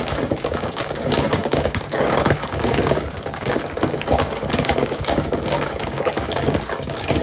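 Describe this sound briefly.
A spoon stirring ice in a clear plastic pitcher of pineapple-and-chia water.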